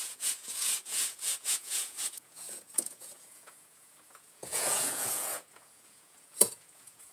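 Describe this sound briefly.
Petrobond oil-bonded molding sand being rubbed by hand through a wire-mesh riddle into a molding flask.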